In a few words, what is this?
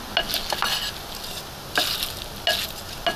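salad bowl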